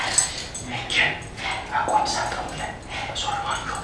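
Conversational voices, spoken in short broken phrases.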